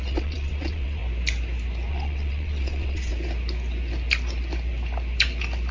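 A person chewing unripe mango, with faint wet mouth sounds and a few light clicks.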